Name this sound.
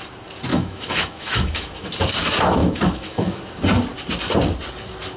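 wooden boards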